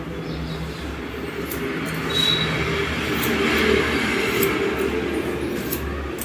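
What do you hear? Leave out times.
Hairdressing scissors snipping the ends of long wet hair: a few faint, sharp snips at irregular intervals over a low steady hum.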